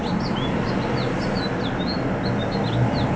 Montréal: Ave. Christophe-Colomb - Sidewalk Birdsong
a bird battling the traffic
16 May 2010, 16:01